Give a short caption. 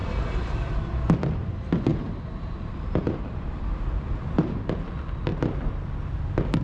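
Aerial fireworks bursting.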